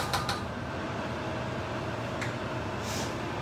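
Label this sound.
measuring cup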